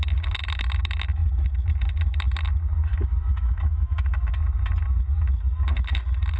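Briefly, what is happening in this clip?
Golf cart driving, heard from a microphone mounted on the cart: a heavy low rumble from wind and motion, with dense rattling and road noise.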